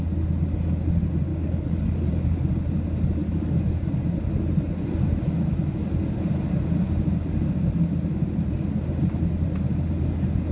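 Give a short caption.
Steady jet cabin noise inside a Boeing 737-700 in its climb after takeoff, heard from a seat over the wing: an even, low rumble of the CFM56 engines and the airflow past the fuselage.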